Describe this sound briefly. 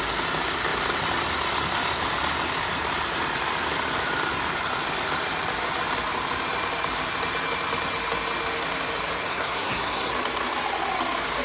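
Bauer 20-volt 10-inch cordless electric chainsaw running and cutting through a block of solid oak, its chain chewing steadily through the wood in two long cuts.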